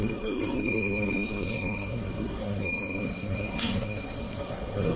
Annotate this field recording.
soundmap d - social ambiences and topographic field recordings